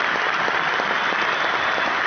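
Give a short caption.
Large arena crowd applauding steadily, thousands of claps blending into one even wash of sound.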